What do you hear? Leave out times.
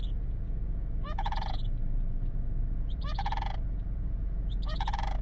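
Sandhill cranes calling.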